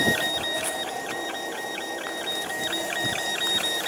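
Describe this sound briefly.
Longer Ray5 10 W diode laser engraver running a slow, high-power raster engrave on a stainless steel card: a steady high whine from its stepper motors.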